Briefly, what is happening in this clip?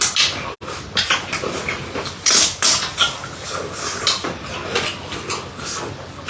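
Close-up eating sounds of people eating okra soup by hand: irregular wet smacks, chewing clicks and slurps, with a few louder slurps scattered through.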